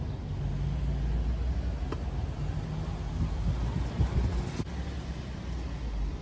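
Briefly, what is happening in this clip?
A car driving along a city street: a steady low engine and road rumble.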